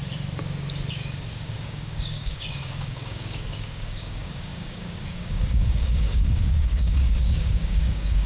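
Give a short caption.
Small birds chirping in short, scattered high notes, with two longer high calls, over a quiet outdoor background.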